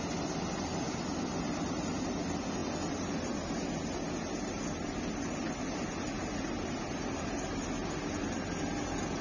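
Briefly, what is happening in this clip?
Kartar 4000 combine harvester running steadily under load while cutting and threshing paddy: a loud, even machine drone of engine and working parts.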